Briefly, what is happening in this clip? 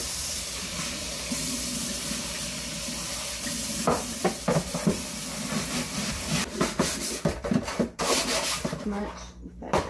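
Kitchen faucet running into a stainless steel sink as a plastic drawer tray is rinsed under it, with scattered clicks and knocks of the plastic against the sink.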